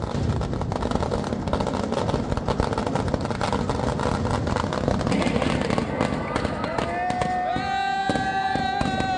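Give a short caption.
A long string of firecrackers bursting in rapid, unbroken succession, a dense crackle of bangs.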